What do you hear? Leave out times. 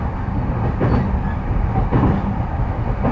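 Onboard running sound of a JR E233-5000 series electric train, heard inside a motor car at speed.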